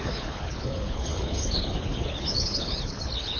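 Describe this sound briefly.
High bird chirps in short scattered runs over steady background noise.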